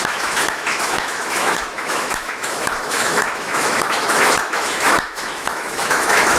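Applause in a hall, with one person's claps close to the microphone standing out sharply and evenly, about two a second, over the softer clapping of the room.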